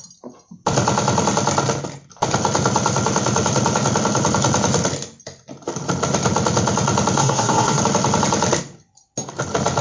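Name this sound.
sewing machine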